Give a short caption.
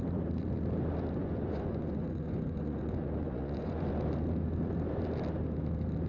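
Onboard sound of a Trojan T-28 RC plane's electric motor and propeller running under power, a high whine that steps slightly down in pitch.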